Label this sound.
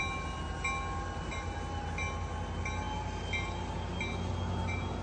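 locomotive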